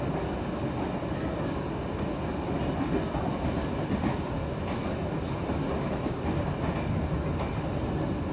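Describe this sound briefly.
Trensurb electric commuter train running at speed, heard from inside the carriage: a steady rumble of wheels on rail with scattered faint clicks from the track.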